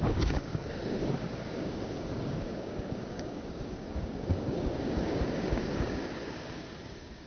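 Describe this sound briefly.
Pacific surf breaking and washing up a sandy beach, with wind buffeting the microphone.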